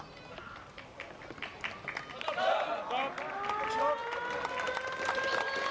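A group of players shouting their greeting together about halfway through, then a game-end siren winding up and holding a steady tone. Scattered claps run throughout.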